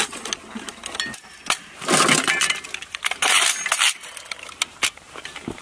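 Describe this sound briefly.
Metallic clinks and rattles of a belt of 12.7 mm cartridges being handled and fed into an NSV heavy machine gun: irregular sharp clicks with short louder clattering spells.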